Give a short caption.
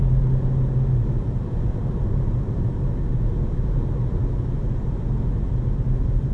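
Cabin sound of a Jeep Compass 1.5 e-Hybrid at motorway speed: a steady engine hum under tyre and wind noise.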